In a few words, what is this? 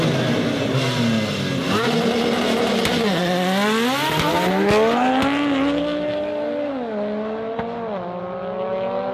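car engine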